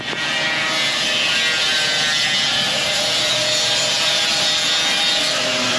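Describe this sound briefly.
Hand-held power sander running against a fiberglass boat part: a loud, steady whine over hiss.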